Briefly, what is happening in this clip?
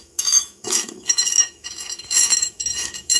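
Pieces of Lightning Ridge rough opal clinking and clattering against each other and the tray as a hand stirs and spreads them.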